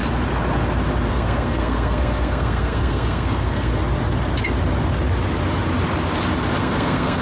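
Steady low rumble of a car ferry under way, with wind blowing across the microphone on its open deck.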